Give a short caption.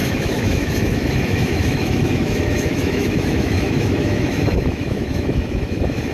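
A State Railway of Thailand freight train of tank wagons rolling past, with steady wheel-on-rail rumble and clacking.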